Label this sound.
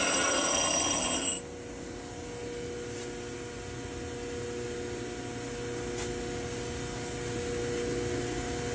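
bench grinder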